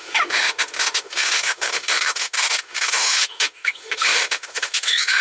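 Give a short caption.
Adhesive tape being pulled off the roll again and again as it is wound around a person tied to a chair: a loud, rough rasping screech in a series of long pulls with short breaks.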